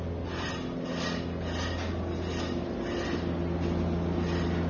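A steady low machine hum of construction-site machinery. Over it come rhythmic scuffs of footsteps on gritty concrete, about one every two-thirds of a second.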